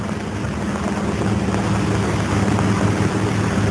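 Steady electrical hum over a hiss, slowly growing louder: the cyclotron's high-frequency oscillator installation powering up.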